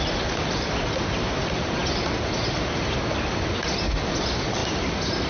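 Soft clacks of juggling clubs caught in the hands, two sharper ones at the start and about three and a half seconds in, over quiet outdoor background noise with faint bird chirps.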